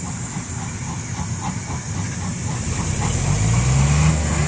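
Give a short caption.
Steam locomotive 03 1010 pulling out with its passenger train.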